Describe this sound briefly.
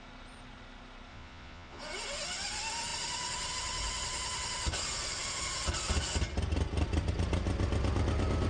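Case 1816C skid steer's starter and gas engine.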